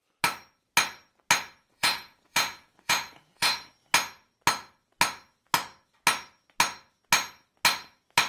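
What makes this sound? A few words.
hammer on anvil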